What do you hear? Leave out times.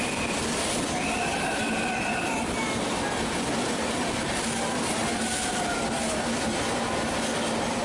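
Passenger train running through a tunnel: a loud, steady rumble and clatter of wheels on rails echoing off the tunnel walls, with short high wheel squeals now and then.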